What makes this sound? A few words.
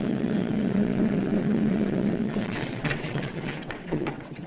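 car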